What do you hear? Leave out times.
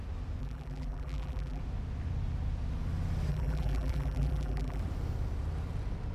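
A line of vehicles, police cars among them, driving past one after another.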